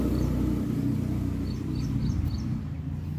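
An engine running steadily, its hum coming in abruptly just after the start, with a few bird chirps over it.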